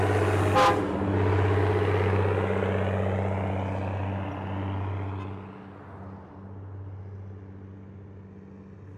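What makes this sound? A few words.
truck engine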